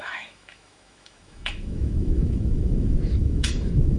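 A brief breathy whisper, then from about a second and a half in a loud, steady low rumble of handling noise as the recording device is moved against the bedding, with a couple of faint clicks.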